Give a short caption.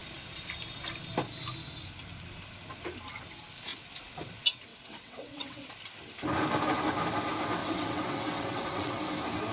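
Light clicks and a low background.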